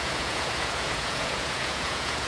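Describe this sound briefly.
Steady hurricane rain, heard as a faint, even hiss.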